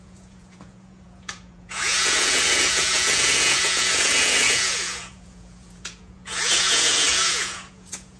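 Battery-powered Vanpore mini chainsaw running in two bursts, a longer one of about three seconds and then a shorter one, as it cuts through thin, hard woody shrub branches, with a few faint clicks in between.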